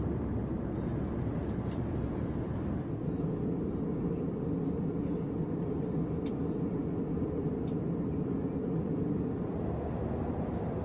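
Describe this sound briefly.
Steady cabin drone of an Airbus A320-214 in flight, heard inside the cabin: CFM56 engine noise and airflow blended into an even roar, strongest in the low range.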